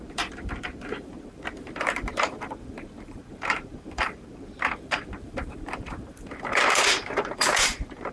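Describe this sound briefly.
Plastic clicks and clacks of toy Nerf blasters being handled and worked.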